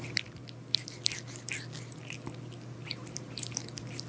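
Kitten sucking and nibbling on its own paw: faint, short, wet smacking clicks that come irregularly, over a steady low hum.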